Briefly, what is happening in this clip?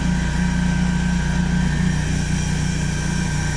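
Large band sawmill running with a steady machine drone and hum.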